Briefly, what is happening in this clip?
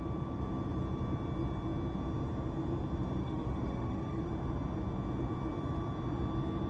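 Boeing 737 MAX 8's CFM LEAP-1B turbofan engines heard from inside the cabin during the climb after takeoff: a steady deep roar with a steady high fan whine on top.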